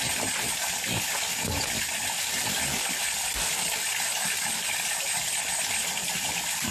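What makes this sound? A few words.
cow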